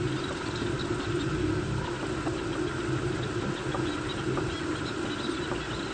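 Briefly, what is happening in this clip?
Voron V2.4 CoreXY 3D printer running a fast print: a steady fan whir with the stepper motors' buzz rising and falling as the toolhead darts back and forth.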